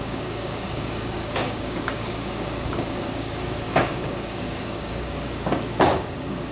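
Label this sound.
hand tools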